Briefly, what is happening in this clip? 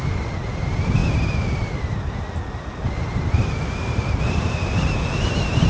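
A moving car's road and wind noise: a steady low rumble, with a thin high whine above it that slowly falls, rises and falls again.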